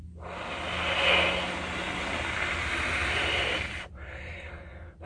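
A long steady inhale through a glass dab rig as a low-temperature dab of rosin is taken, an airy hiss lasting about four seconds. Near the end a strong exhale begins.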